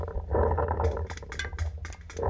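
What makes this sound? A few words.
paintball gun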